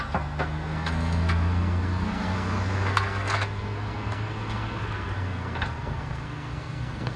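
A motor vehicle engine running close by: a low hum whose pitch wavers slowly. Scattered sharp clicks and scrapes from the wood fires and the metal shovel at the stoves sound over it.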